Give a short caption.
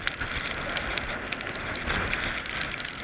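Rain and spray pattering on the camera and deck over steady wind and water noise as a Nautitech Open 40 sailing catamaran runs fast through rough water.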